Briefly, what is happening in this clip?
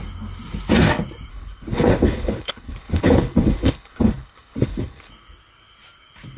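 Hands kneading and squeezing a wet ground-meat mixture in a glass bowl.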